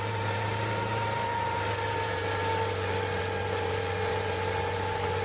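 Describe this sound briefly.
Truck-mounted soil-test drill rig running steadily with a constant droning note while its flight auger turns and is drawn up out of the test hole.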